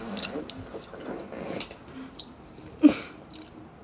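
Mouth sounds of someone chewing a SweeTarts candy tablet, with scattered small clicks and one short, louder mouth sound about three seconds in.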